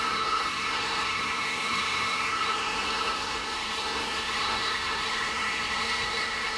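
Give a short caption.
A 1500-watt electric heat gun run from the van's inverter as a load test. First come a few clicks and knocks of handling.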